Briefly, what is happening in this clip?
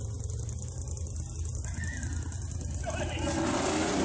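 ATV engine running low and steady in thick mud.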